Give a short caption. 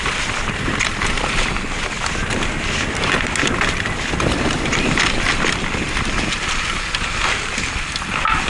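Specialized Kenevo mountain bike descending a dirt forest trail at speed: wind buffets the action camera's microphone with a low rumble over the hiss of tyres on dirt, and frequent sharp knocks and rattles come as the bike hits roots and bumps.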